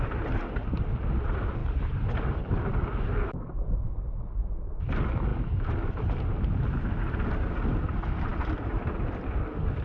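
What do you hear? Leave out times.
Wind rushing and rumbling over a GoPro's microphone as a mountain bike rolls fast down a dirt trail, with frequent knocks and rattles from the bike over bumps.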